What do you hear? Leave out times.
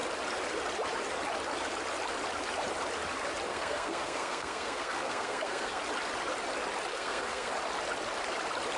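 Fast mountain stream rushing in small cascades between mossy boulders.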